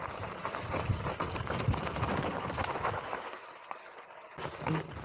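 Mountain bike riding fast down a rough dirt trail: tyres rumbling over dirt and stones, with many sharp rattles and knocks from the bike over bumps. The rumble eases briefly about three and a half seconds in.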